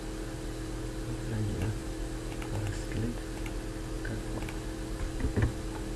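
Computer mouse clicking several times, scattered and irregular, over a steady electrical hum.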